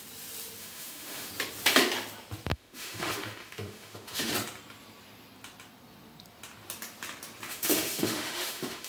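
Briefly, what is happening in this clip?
Ceiling fan parts being unpacked from a cardboard box: plastic wrapping rustling, with scattered knocks and clinks of the plastic canopy and metal motor against the box and each other.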